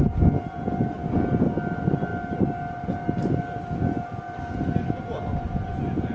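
Tokyo Metro 8000 series electric train approaching, a low uneven rumble of wheels on rails, with a steady high tone held throughout.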